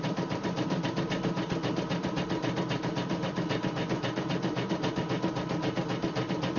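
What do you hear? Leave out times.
CNY E900 computerized embroidery machine stitching a design, its needle running in a rapid, even rhythm.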